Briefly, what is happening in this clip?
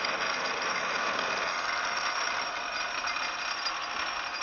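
Metal lathe running steadily with a quarter-inch starter drill in the tailstock chuck cutting into the spinning workpiece: an even machine hum with a constant high whine and the hiss of the cut.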